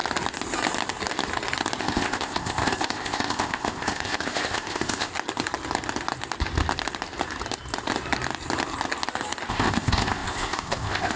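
Fireworks display: a dense, continuous crackling and popping from many fountains and small bursts fired together, with two deeper booms about six and nine seconds in.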